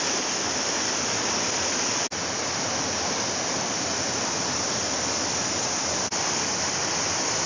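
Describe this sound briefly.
Shallow rocky mountain stream rushing and splashing over boulders in small cascades, a steady full rush of water.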